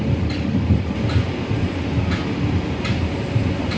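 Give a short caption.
Locomotive-hauled economy passenger train running along the line: a steady low rumble with a few faint, irregularly spaced clicks from the wheels on the rails.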